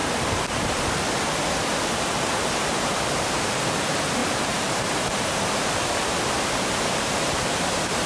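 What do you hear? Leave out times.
Steady rushing of water from the cascades and small waterfalls of a rocky mountain stream.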